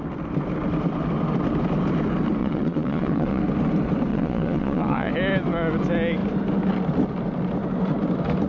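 Gravity luge cart running downhill on a concrete track: a steady rolling noise from its wheels. About five and a half seconds in, a person's voice wavers briefly for about a second.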